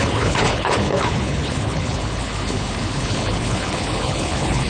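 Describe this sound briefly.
Egg frying in hot oil in a large wok, a steady sizzle.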